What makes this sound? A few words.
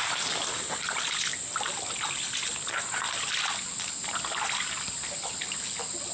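wading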